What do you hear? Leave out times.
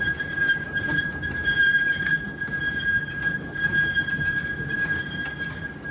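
Taipingshan forest railway's small tourist train running on the track: a steady rumble with a run of clicks from the wheels.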